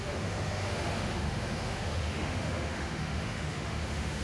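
Steady rumble of street traffic, cars and motorbikes on a busy road, with no single event standing out.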